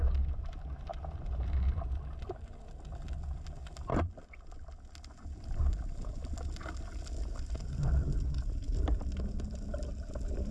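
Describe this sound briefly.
Water movement heard through a camera underwater: a muffled low rumble and sloshing that swell and fade irregularly.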